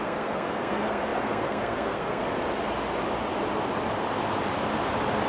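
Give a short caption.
Steady rushing outdoor ambience in rain, with no distinct events.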